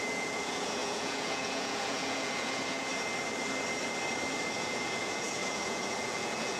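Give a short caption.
Steady machinery noise.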